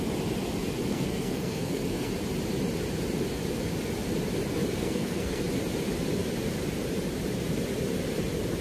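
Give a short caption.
Water rushing steadily out through the open sluice gates of a river weir, a continuous even rush of falling water.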